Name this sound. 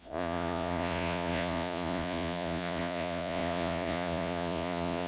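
pressure washer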